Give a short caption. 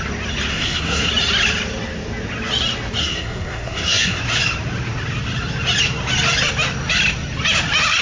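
White-eyed parakeet calls.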